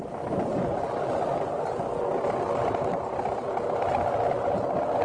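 Sendaren, the bow-shaped hummer strung across the top of a bapangan kite, droning steadily in the wind: a loud, mid-pitched hum with a fluttering texture.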